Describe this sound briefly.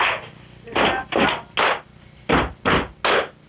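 Hands clapping out a rhythm.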